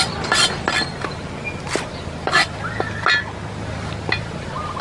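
Steel cleaver chopping cabbage on a round wooden chopping block: a string of sharp, irregularly spaced knocks, the loudest about three seconds in.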